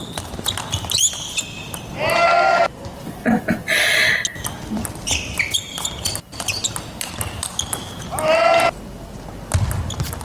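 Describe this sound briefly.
Table tennis ball clicking sharply off paddles and the table, a light irregular series of hits.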